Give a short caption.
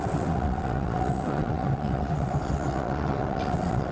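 Prague Metro train running through a tunnel.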